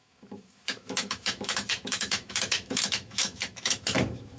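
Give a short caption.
Hands handling black plastic loop pipes and fittings: a few scattered knocks.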